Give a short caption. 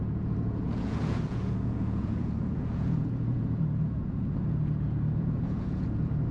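Jet ski engine running steadily at low throttle, a constant low drone, with short rushes of water and wind noise on the microphone a few times.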